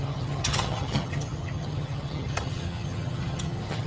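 Microphones being clipped and set onto a wooden podium: several short clicks and knocks over a low rumble that grows louder in the second half.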